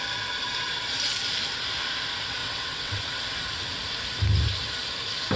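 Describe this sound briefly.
Marinated chicken pieces sizzling as they shallow-fry in hot vegetable oil in a non-stick skillet.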